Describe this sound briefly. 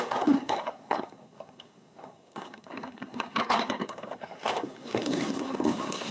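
Clicks and knocks of a plastic toy vehicle being handled and moved over a laminate floor.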